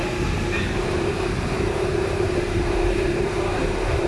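Outrigger boat's engine running steadily under way, a constant drone with a steady hum over a low rumble.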